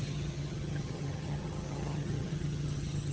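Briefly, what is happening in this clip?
A motor vehicle engine running steadily, a low even hum with no change in speed.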